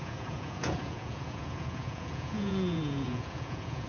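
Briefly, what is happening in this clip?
Pickup truck engine idling, heard from under the truck.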